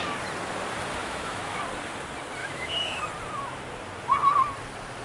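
Busy beach ambience: steady surf with faint distant voices, and a short, loud, wavering call about four seconds in.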